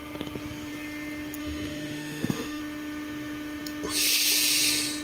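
A long breath out, a smooth hiss that swells about four seconds in and fades over about a second, over a steady low electrical hum, with a few faint soft clicks earlier.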